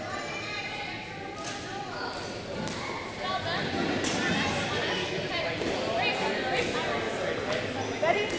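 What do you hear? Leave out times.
Rubber dodgeballs thudding a few times, on the gym floor or against players.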